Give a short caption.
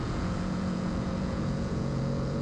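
Kawasaki Z650's parallel-twin engine running steadily as the motorcycle rides along.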